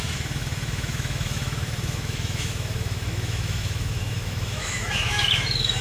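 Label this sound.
engine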